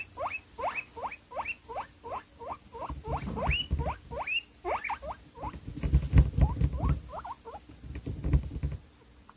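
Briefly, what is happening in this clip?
Guinea pigs wheeking, the food-begging 'piggie alarm' set off by kitchen noise: a burst of loud, high squeals.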